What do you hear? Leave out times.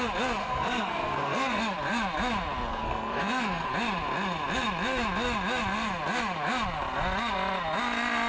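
Kyosho Inferno Neo 1/8 nitro buggy's two-stroke glow engine running during break-in, close by, its pitch wavering up and down.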